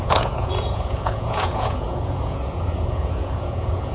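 Plastic snack packaging crinkling and rustling as it is handled, with a few sharp crackles in the first two seconds, over a steady low rumble.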